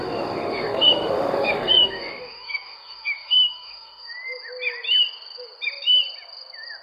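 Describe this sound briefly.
Birdsong ambience: many small birds chirping and twittering, with a low short call repeated in runs beneath them and a steady high-pitched whine throughout.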